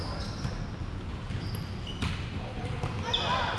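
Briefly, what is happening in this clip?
Volleyballs being hit and bouncing: scattered sharp smacks through the stretch, over indistinct players' voices and calls and a steady low rumble.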